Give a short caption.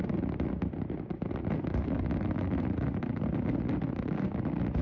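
A continuous barrage of aerial fireworks bursting in the sky.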